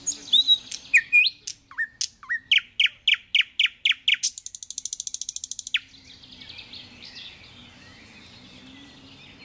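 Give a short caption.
A nightingale singing in loud, varied phrases: a quick trill, a run of sharp whistled and clicking notes ending in a fast buzzing rattle.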